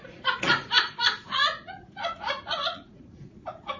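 Hearty laughter in quick, rhythmic peals, strong for about three seconds and then dying down to a few scattered bursts.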